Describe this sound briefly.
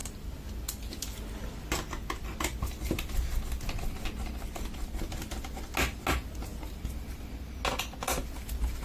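Irregular light clicks and taps of a screwdriver and small screws on a laptop's metal bottom cover as the back-panel screws are undone.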